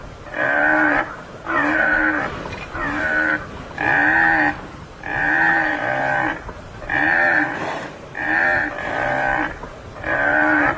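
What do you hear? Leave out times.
Tamaraw (Mindoro dwarf buffalo) calling.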